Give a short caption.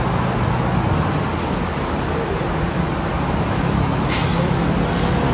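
Busy multi-lane highway traffic.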